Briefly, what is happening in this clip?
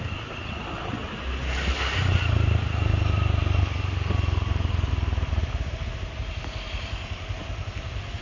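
Riding on a motor scooter: its small engine running steadily under road and wind noise, with the low rumble swelling now and then.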